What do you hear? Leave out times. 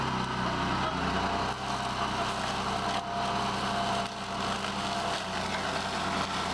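BCS 749 walk-behind tractor's 13-horsepower Honda gas engine running steadily under load, driving a Berta 26-inch flail mower through dry cornstalks and cowpea vines, with a steady high whine.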